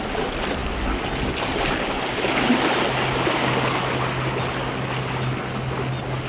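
Wind and sea noise with a steady low hum, like a boat engine, setting in about two and a half seconds in.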